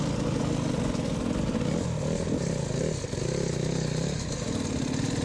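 Single-cylinder two-stroke engine of a KTM 300 XC-W dirt bike running close up under changing throttle, with a brief drop in throttle about three seconds in.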